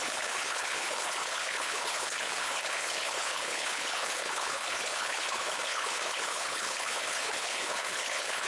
Stream in a dirt road
Another small stream at night in the interior of Minas Gerais, Brazil.
ambient, bird, birds, brazil, cachoeiras, countryside, field-recording, forest, minas-gerais, morning, nature, rain, rio-acima, river, waterfall